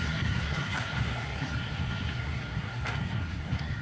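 Vintage passenger coaches rolling away on the track: a steady low rumble that slowly fades, with two short sharp clicks, about a second in and again near three seconds.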